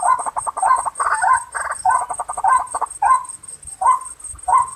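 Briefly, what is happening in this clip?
White-breasted waterhen calling.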